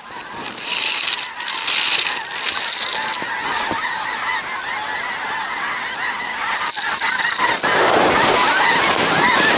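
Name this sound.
geese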